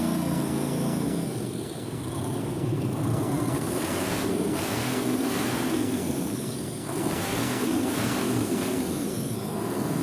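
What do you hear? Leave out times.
Detroit Diesel 12V71TA, a turbocharged two-stroke V12 diesel, running on an engine stand after startup and being revved.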